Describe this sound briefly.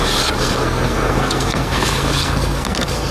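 Kitchen knife slicing a tomato and an onion on a plastic cutting board: a few scattered sharp taps of the blade striking the board, over a low steady hum.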